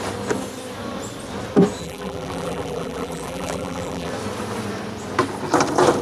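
Honey bees buzzing steadily around an opened hive. A sharp knock about one and a half seconds in and a quick run of knocks and clunks near the end come from handling the wooden hive.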